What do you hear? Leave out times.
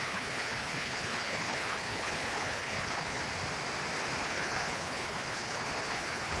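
Torrential rain with strong gusting wind in a thunderstorm: a loud, steady hiss of downpour through palm and other trees.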